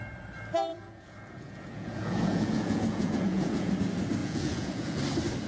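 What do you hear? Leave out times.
Level crossing bells ringing as a freight train comes up.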